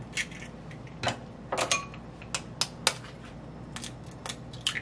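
An egg knocked against the rim of a glass bowl and its shell broken open: a series of sharp taps and clicks, one about two seconds in leaving a brief ring from the glass.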